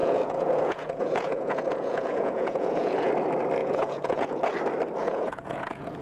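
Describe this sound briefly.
Skateboard wheels rolling and scraping on rough asphalt blacktop, a steady gritty rumble with frequent small clicks and knocks from the board and trucks as the skater turns and spins.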